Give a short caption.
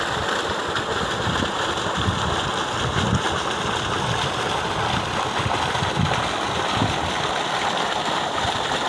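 Water gushing steadily from a borewell pump's outlet pipe into an irrigation channel, a constant rushing noise.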